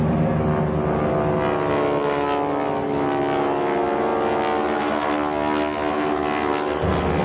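Two propeller-driven biplanes droning overhead, their piston engines giving a steady, pitched drone whose tones drift and cross each other as the aircraft move. The deep low part of the drone fades in the middle and comes back strongly near the end.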